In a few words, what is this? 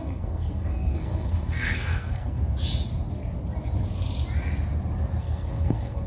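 ambience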